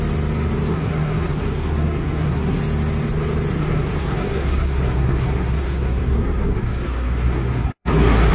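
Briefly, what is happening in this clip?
Engine of a wooden outrigger passenger boat running steadily under way, a loud, constant drone with the rush of water and wind.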